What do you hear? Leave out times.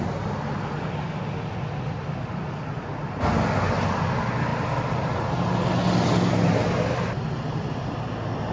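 Road traffic: pickup trucks towing trailers go by at low speed, engines humming low over tyre and road noise.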